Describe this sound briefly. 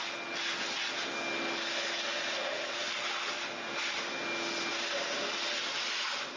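Shop vacuum running steadily with a constant hum and a thin whistle, its hose and crevice nozzle sucking dirt off the top of an engine.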